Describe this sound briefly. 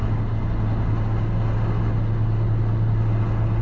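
Diesel engine of a recovery truck running steadily with a strong low hum.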